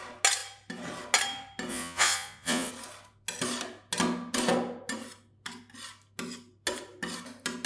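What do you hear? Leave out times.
Two flat steel spatulas chopping and scraping freezing orange soda on the cold steel plate of an ice-cream-roll pan.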